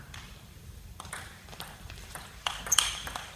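Table tennis ball clicking back and forth off the rackets and the table during a rally, a sharp tap roughly every half second.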